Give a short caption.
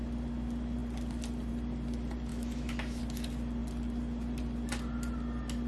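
Loose potting soil crackling and pattering onto brown paper as fingers crumble it from a snake plant's root ball: a few scattered light crackles over a steady low hum.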